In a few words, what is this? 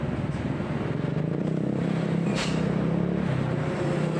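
truck engine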